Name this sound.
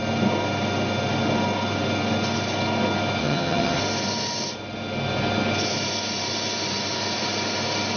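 metal lathe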